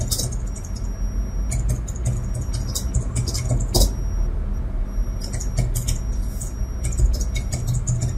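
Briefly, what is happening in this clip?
Computer keyboard typing, faint: runs of quick key clicks broken by short pauses.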